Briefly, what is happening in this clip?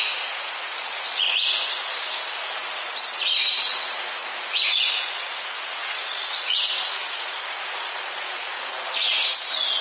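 Garden ambience: a steady, high-pitched trill of singing insects.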